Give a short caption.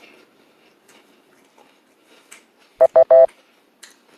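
Close-miked chewing of a bite of boudin sausage, with small wet mouth clicks.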